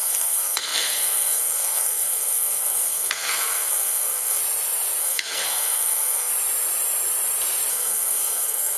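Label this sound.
hiss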